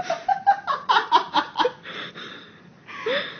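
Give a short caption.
A young woman laughing hard and half-stifled.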